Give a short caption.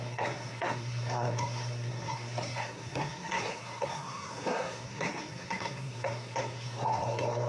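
Kitchen utensils clattering against cookware: scattered sharp clicks and knocks at irregular intervals, over a steady low hum.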